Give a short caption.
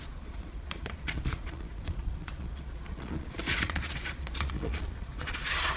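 Thin printed paperboard of an ice cream box being handled.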